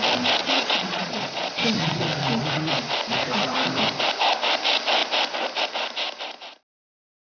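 Playback of a noisy field recording: loud hiss that pulses evenly about five times a second, with faint wavering low sounds underneath that are presented as whispers captured in an empty building. It cuts off abruptly near the end.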